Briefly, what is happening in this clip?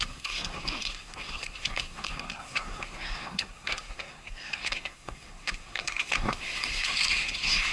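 Trek Superfly mountain bike rattling and clicking as it is ridden over a rough, rocky dirt trail, with irregular knocks throughout and a hiss of brush or wind.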